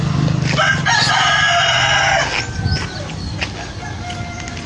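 A rooster crows once, a single long call of about a second and a half, over a steady low hum.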